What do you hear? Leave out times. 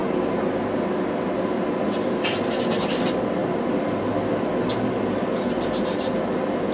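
Carbothello chalk-pastel pencil stroking on textured pastel paper.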